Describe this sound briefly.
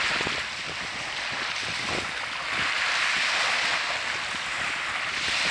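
Small waves of the Sea of Azov breaking and washing up onto a shelly beach.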